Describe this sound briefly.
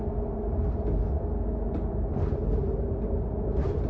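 Interior noise on the lower deck of a Scania K280UD double-decker bus cruising on a highway.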